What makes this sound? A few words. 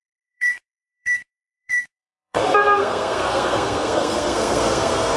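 subway train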